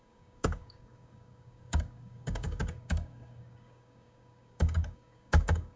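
Computer keyboard typing: single keystrokes and short quick clusters of keys, with pauses of a second or more between them.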